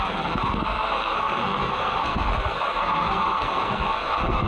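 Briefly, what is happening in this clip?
Underwater noise picked up by a submerged camera.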